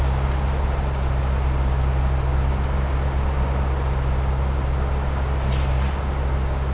Rheinfelden, Park in the northern city limits - forest works near the A98 construction site
clearing works in the forest. tractor equipped with garbing module, moving cut-down trees on a trailer and pulling out tangled bushes. further in the distance sounds of a bigger machinery working on a patch of expressway - the A98. this part of the express way will cut off two villages (Minseln and Krasau) from each other and it's a point of concern for the inhabitants as they want to keep in direct contact. As far as I know there are talks about a tunnel but not much is being decided on.
Rheinfelden, Germany, 9 September, 15:27